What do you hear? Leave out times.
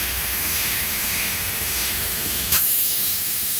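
Spray foam insulation gun hissing steadily as it sprays two-component foam, over a low hum.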